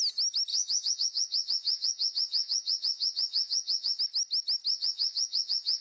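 White-eye (pleci) singing a long 'wit wit' run: one unbroken series of identical short swooping whistled notes, about seven a second, that stops abruptly near the end.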